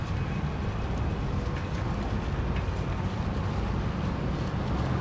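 Steady low rumble of background noise, with a few faint rustles of a plastic bag being tied over the grinder's outlet.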